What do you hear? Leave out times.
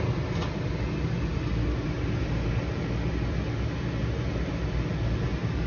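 GE GTUP270EM2WW stackable washer running on its spin setting with water still standing in the tub.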